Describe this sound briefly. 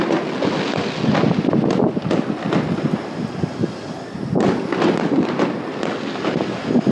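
Fireworks going off in a dense, continuous run of bangs and crackles.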